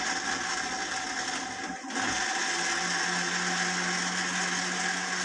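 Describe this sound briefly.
Electric countertop blender running at full speed, pulping phalsa berries with sugar and water.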